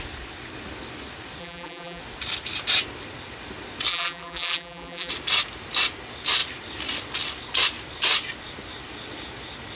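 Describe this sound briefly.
Aerosol spray can hissing onto a leather shoe in short bursts.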